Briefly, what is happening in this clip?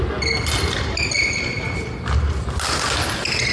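Rubber-soled court shoes squeaking and thudding on a wooden sports-hall floor, with scattered sharp knocks, echoing in a large hall.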